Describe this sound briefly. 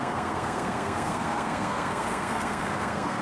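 Steady road, tyre and engine noise heard inside the cabin of a moving Ford Fusion sedan.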